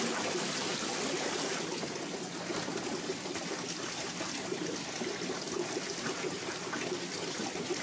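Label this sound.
boat motor; water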